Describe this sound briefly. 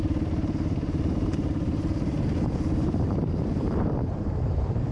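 Yamaha WR250F dirt bike's four-stroke single-cylinder engine running under way, heard close up from the rider's seat.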